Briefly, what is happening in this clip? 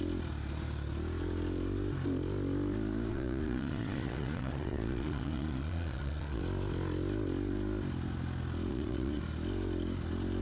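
KTM 250 XC-F single-cylinder four-stroke dirt bike engine ridden hard off road. The revs rise and fall over and over through the gears.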